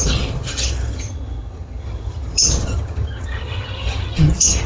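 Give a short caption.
Lutino Fischer's lovebirds calling.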